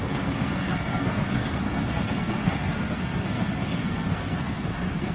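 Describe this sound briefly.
13up Awam Express passenger train rolling past on the track, a steady sound of its coaches on the rails.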